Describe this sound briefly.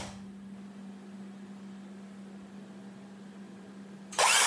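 Pneumatic cylinder moving a breakaway plasma torch.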